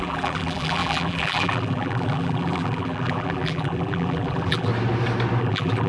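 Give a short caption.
A person eating from a takeout burrito bowl: scattered clicks and scrapes against the container, with chewing.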